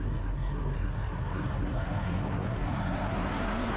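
Car approaching along the road, its engine sound growing steadily louder as it nears.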